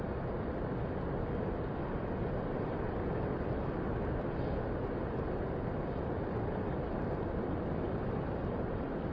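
Steady low rush of ocean surf breaking on a sandy beach, an even noise with no single wave standing out.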